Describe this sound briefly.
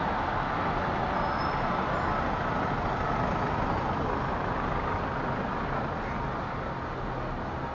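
Street ambience on a town square.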